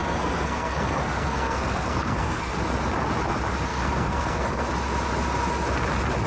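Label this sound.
dump truck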